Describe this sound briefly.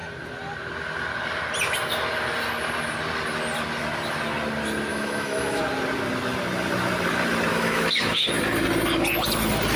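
A road vehicle approaching.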